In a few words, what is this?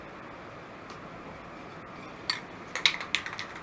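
spray can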